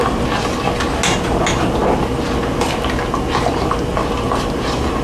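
Utensil stirring and scraping in a stainless steel stockpot, giving irregular light clicks and taps against the metal, over a faint steady hum.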